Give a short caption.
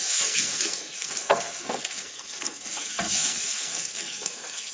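Goats eating long green fodder blades at a wooden feeding rail: a dense, crisp rustling and crackling of leaves being pulled, torn and chewed, with many short crunches throughout.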